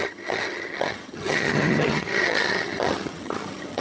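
A woman breathing in and out from the exertion of side-stepping, with a few soft footfalls of trainers on the floor.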